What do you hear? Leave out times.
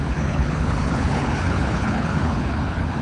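Road traffic: a steady rush of car tyres and engines, swelling several times as vehicles drive past.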